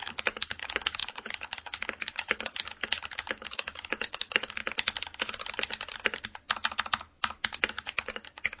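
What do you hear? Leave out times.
Fast, steady typing on an NK65 Milkshake Edition mechanical keyboard: polycarbonate case, aluminium plate, prelubed NK_ Silk Yellow linear switches and PBT Cherry-profile keycaps. The keystrokes run densely together, with a few brief pauses.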